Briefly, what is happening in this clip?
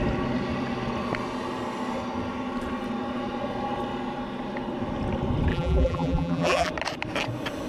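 Underwater recording: a steady motor drone, typical of a boat engine carried through the water.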